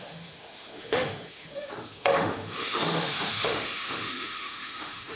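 A spatula knocking twice against a non-stick kadai, then scraping and stirring through frying masala, with a light sizzle.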